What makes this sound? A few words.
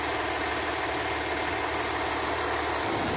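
fire engine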